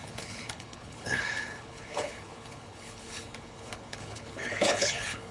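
A few short metallic scrapes and knocks as the old catalytic converter and exhaust pipe are twisted and wiggled by hand at the flange to free them.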